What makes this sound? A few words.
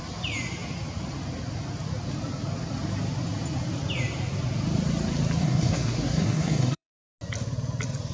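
vehicle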